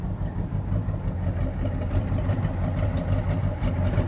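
A 1971 Dodge Charger Super Bee's factory 426 Hemi V8 idling steadily through its dual exhaust, growing a little louder near the end as the tailpipes come close.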